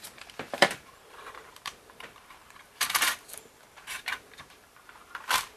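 Irregular light clicks and taps, a handful spread a second or so apart, over quiet room tone.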